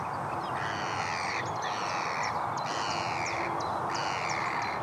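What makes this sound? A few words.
crow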